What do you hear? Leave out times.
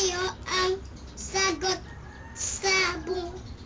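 A young child's voice singing a string of short syllables on a nearly level pitch, each held briefly with small gaps between them.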